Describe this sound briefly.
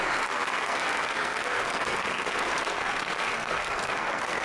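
Concert audience applauding after a brass band piece.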